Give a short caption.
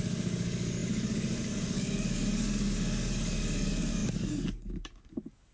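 Electric drill cutting a hole through a thin clear plastic box.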